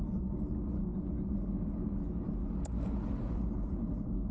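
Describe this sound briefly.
Steady low rumble and hum of a bike ride at cruising speed, heard on the bike-mounted camera, with a few faint ticks.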